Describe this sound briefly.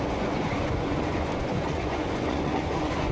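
Electric rail car running steadily along the track: a loud, even rumble of wheels on rail with scattered light clacks and a faint steady hum.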